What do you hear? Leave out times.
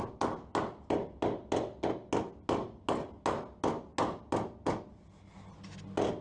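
Hammer blows on the steel sill panel.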